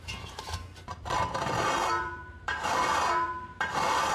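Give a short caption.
Repeated back-and-forth rasping strokes of hand abrasion on a metal part, such as filing or sanding rust, with a faint metallic ring.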